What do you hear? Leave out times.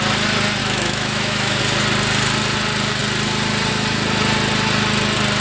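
Riding lawn mower engine running steadily at high throttle under heavy load as it tries to tow a car, its rear tyres failing to get traction.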